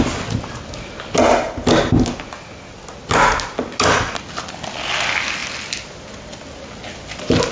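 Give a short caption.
White glue slime being kneaded and folded by hand with green EVA foam clay worked into it: sticky squelches and several sharp pops, spread through.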